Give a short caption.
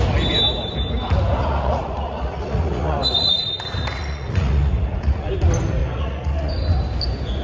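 A basketball bouncing on a hardwood court, mixed with players' voices, echoing in a large sports hall, with a few short high-pitched squeaks.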